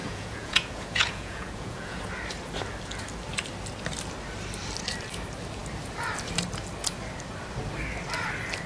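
A metal spoon clinking and scraping in a clay bowl of marinade and over fish on a wire rack, with two sharp clinks about a second in and scattered light clicks after. Birds call in the background.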